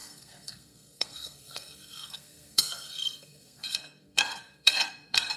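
A stainless steel pan and utensil knocking and scraping against a ceramic bowl as food is served into it. Sharp clinks come irregularly at first, then about twice a second in the second half.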